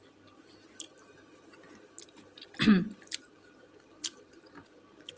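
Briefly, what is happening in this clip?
A person eating wonton noodle soup: chewing and slurping, with scattered small clicks of chopsticks against the steamer pot.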